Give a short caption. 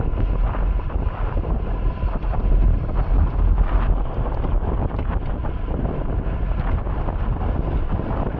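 Steady wind noise on the microphone of a camera mounted on a road bike moving at race speed in the rain, mixed with the hiss of tyres on wet road and scattered small clicks.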